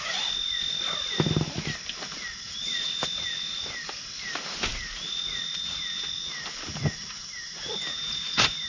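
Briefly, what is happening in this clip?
Insects calling steadily.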